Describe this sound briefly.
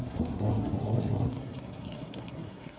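Thunder rumbling over steady rain.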